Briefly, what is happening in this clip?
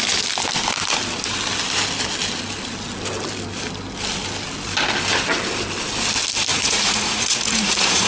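Crinkling and rustling of disposable plastic gloves and twist-wrapped foil chocolate wrappers as individually wrapped chocolates are unwrapped by hand.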